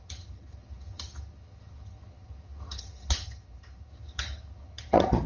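Quaker parrot's beak biting and crunching a wicker basket toy: about half a dozen sharp, irregular snapping clicks of the cane, the loudest a little past the middle, then a longer crunching rustle near the end.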